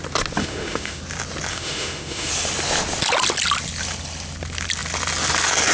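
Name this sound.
water splash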